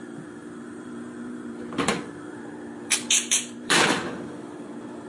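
A few sharp clacks and knocks, a stiff cosplay armor piece being handled over a gas stove burner and knocking against the grate: one knock about two seconds in, then three quick clacks and a louder knock just under a second later. A steady low hum underneath.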